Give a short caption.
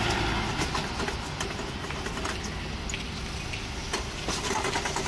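Roadside street ambience with steady traffic noise.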